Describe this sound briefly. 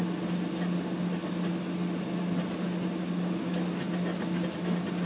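Small airliner's engines running steadily while it taxis, heard from inside the passenger cabin as an even drone with a low hum and a hiss.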